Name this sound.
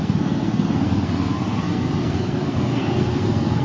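vehicle engine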